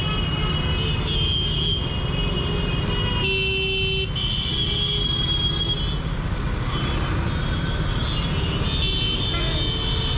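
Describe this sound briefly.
A KTM Duke 200's single-cylinder engine running at low speed in dense city traffic, giving a steady low rumble.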